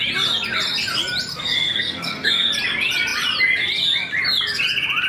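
White-rumped shamas (murai batu) singing, several songs overlapping into a dense run of sliding whistles and harsh notes. A fast buzzy rattle comes near the end.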